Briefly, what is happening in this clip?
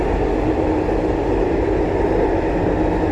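Chinese-made MTR Tuen Ma Line train running at steady speed, heard from inside the passenger car. There is an even rumble of wheels on rail with a faint steady hum running through it.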